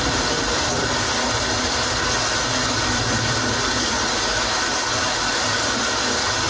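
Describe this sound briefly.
Steady rain falling, an even wash of noise.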